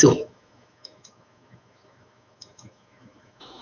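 A short spoken word, then near silence on the call line, broken only by two faint clicks; a faint high tone comes in near the end.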